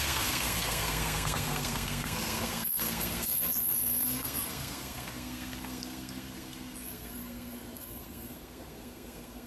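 Car engine running as an old estate car drives close past and away, fading steadily, with a short knock about two and a half seconds in.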